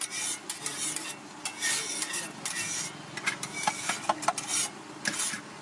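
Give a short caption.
Metal spatula scraping and clinking against a hot pan as scrambled egg is stirred, with the egg sizzling underneath. The strokes come in quick, irregular clatters, some louder than others.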